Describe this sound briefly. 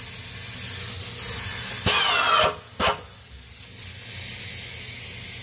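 Pneumatic screwdriver driving hinge screws into plywood in repeated short bursts, its whine rising and falling with each screw, over a steady hiss of air.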